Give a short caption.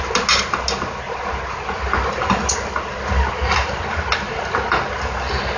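Scattered small clicks and taps from hands handling parts inside a cassette deck's metal chassis.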